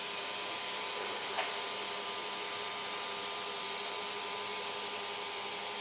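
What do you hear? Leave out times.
CNC vertical machining center milling a metal block with a small end mill: a steady cutting hiss over a steady spindle whine.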